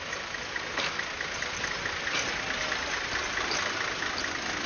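Nanbu Jukan Railway railbus's diesel engine running as it pulls away, with three sharp clacks about a second and a half apart. A fast, steady ticking of about four to five a second runs throughout.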